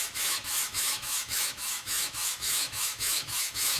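Hand sanding block with sandpaper rubbing back and forth over a stained quilted maple guitar top in quick, even strokes, about four a second. The stain is being sanded back so the figure shows lighter.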